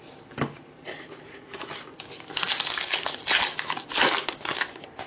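Foil wrapper of a 2019 Topps Gypsy Queen baseball card pack being torn open and crinkled: a few light ticks, then a run of rustling and tearing, loudest just past the middle.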